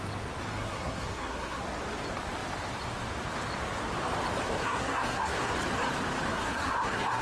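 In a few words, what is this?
dog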